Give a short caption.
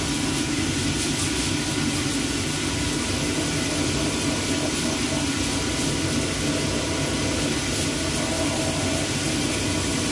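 Shoe-repair finishing machine running steadily, its motor and spinning wheels going as a shoe is held against the roughing wheel to scuff the sole area for gluing.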